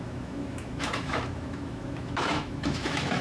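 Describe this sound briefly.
Paper card and plastic album page being handled on a desk: a scattered series of short clicks, taps and rustles.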